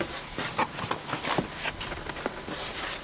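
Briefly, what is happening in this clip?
Cardboard box being opened and handled by hand: rustling and scraping of the flaps and foam lining, with a few sharp knocks and taps.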